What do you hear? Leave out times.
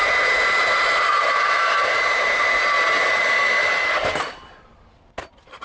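Makita GBP01 40V brushless cordless band saw, fitted with an 18-tooth blade, cutting through 1/8-inch steel rectangular tube: a steady whine over a grinding hiss.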